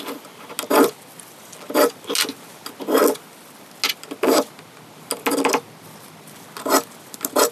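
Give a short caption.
A metal hand plane being handled and its blade adjusted.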